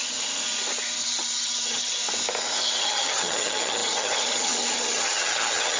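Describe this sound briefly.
Corded handheld rotary tool with a sanding drum running steadily, grinding down the plastic of a small LED bulb to make it fit: a steady motor whine with a hiss, its pitch shifting slightly as the drum is pressed on and eased off.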